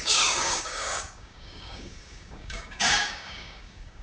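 A child's breathy exhales: a longer hiss-like breath near the start and a short, sharp puff about three seconds in.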